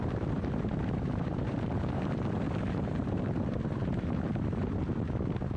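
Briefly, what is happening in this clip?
A tuned 2013 Audi S5 accelerates flat out from a standstill.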